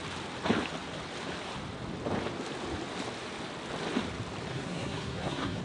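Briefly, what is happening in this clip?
Choppy sea and wind noise.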